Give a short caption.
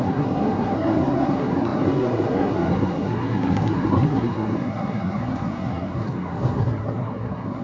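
Ford F-350's V8 engine heard from inside the cab on a test drive, with road noise.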